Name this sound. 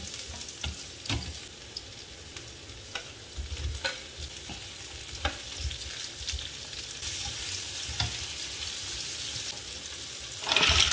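frying pan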